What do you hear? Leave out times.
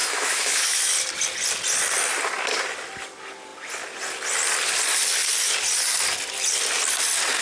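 Radio-controlled drift car (HPI Sprint 2 with brushless motor) driving on asphalt: its hard drift tyres hiss and the drivetrain whirs with ticking, growing louder and fading several times as the car comes near and moves away.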